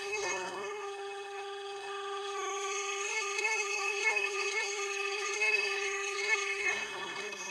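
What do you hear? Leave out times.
Two-head CNC lock-hole router for aluminium door profiles running, its air-cooled 24,000 rpm spindle giving a steady high tone while the axis motors whine up and down as the head moves.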